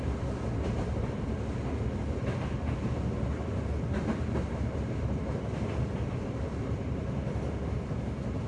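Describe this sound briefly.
Toei 5300 series subway train running steadily between stations, heard from inside the car: an even, low rumble of wheels on rails with a few faint clicks from the track.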